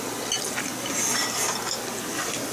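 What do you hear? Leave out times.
Close-up eating sounds.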